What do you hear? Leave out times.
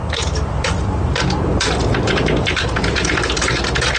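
Plastic sour cream tub clicking and crackling as it is handled and tipped over a slow cooker to get the sour cream out.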